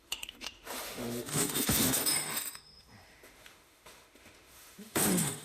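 Clattering and clinking of a three-point seat belt assembly's metal hardware being picked up and handled, in two loud bursts: one about half a second in lasting roughly two seconds, and a shorter one near the end.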